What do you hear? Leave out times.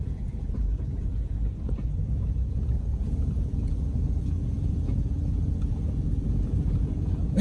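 Car driving on a rough dirt road, heard from inside the cabin: a steady low rumble of engine and tyres.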